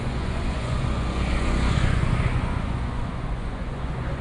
鳳山公有第二零售市場, Fengshan Dist., Kaohsiung City - in traditional market blocks
Walking in traditional market blocks, motorcycle
Kaohsiung City, Taiwan, 30 March 2018, 10:13